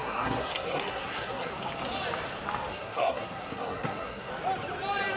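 Many voices talking and calling at once in a large hall, with several sharp thuds from the kickboxing bout in the ring.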